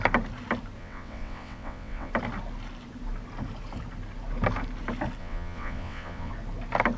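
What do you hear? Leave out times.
Racing-kayak paddle strokes.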